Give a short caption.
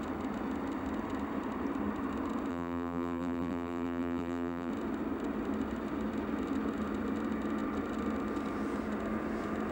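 Boeing 777-300ER's GE90 turbofan engines running at low thrust as the airliner rolls slowly after landing: a steady rumble that grows slightly louder.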